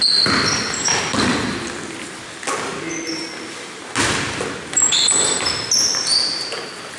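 Basketball shoes squeaking repeatedly on a wooden gym floor, with a basketball bouncing in a few sharp knocks, echoing in the hall.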